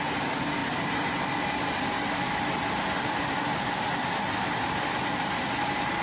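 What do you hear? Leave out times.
Rubber hose production line running.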